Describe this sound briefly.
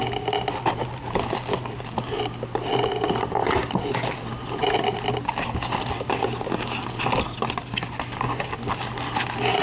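Thin plastic shrink-wrap crinkling and tearing as it is peeled off a cardboard trading-card box, with many small sharp crackles.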